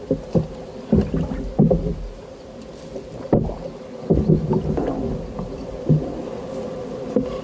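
Narrow wooden boat being worked through a reed marsh: irregular knocks and thumps on the wooden hull, with reeds scraping and rustling against it.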